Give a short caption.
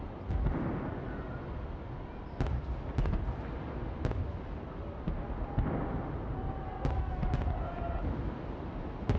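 Fireworks display: a continuous rumble of aerial shell bursts with many sharp bangs scattered irregularly throughout.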